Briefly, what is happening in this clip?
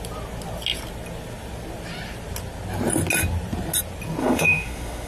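Glassware clinking as an egg yolk is tipped from a small glass bowl into a cut-glass tumbler.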